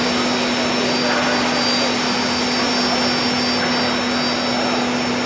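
Aluminium profile CNC drilling-milling machine running: a steady motor whir with one constant hum note and a faint high whine above it. There are no cutting strikes or changes in speed.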